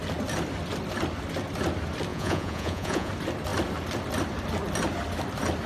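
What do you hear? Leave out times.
Blister cartoning machine line running: a busy, rhythmic clatter of clicks and knocks from its feeding and boxing mechanisms over a steady low motor hum.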